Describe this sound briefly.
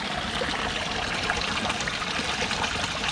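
A small stream of water spilling over mossy rocks and splashing into a shallow pool, a steady close-up splashing of many small drops.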